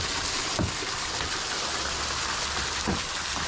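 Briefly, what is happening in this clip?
Waterfall water splashing steadily onto a large rock.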